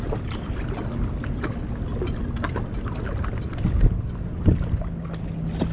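Wind rumbling on the microphone, with scattered small clicks and two louder knocks about four and four and a half seconds in. A faint steady hum comes in during the second half.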